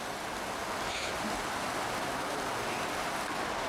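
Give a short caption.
Onion, garlic, green pepper and leeks sizzling steadily as they fry in melted margarine in a wok.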